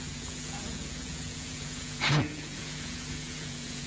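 Steady low hum and hiss of the recording's background during a pause in a man's sermon, with a brief vocal sound from him a little over two seconds in.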